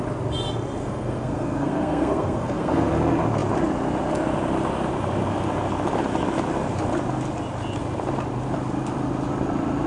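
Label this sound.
moped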